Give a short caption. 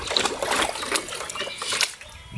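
A Boston terrier pawing and splashing the water in a plastic kiddie pool.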